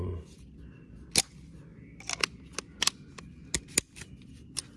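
Sharp, irregular clicks and taps, about ten of them, from tools working at the hose clamps on a bass boat's fuel tank fill line to loosen them.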